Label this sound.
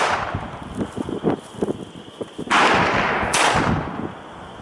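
pistol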